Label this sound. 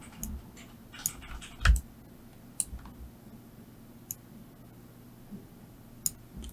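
computer mouse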